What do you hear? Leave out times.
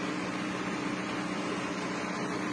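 Diesel engine of a backhoe running steadily close by.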